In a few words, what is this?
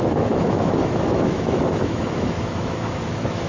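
wind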